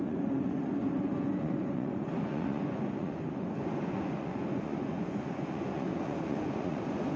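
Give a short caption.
Metro train pulling into an underground station: a steady rumble of wheels and running gear.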